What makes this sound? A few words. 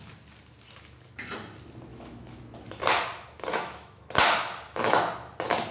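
knife chopping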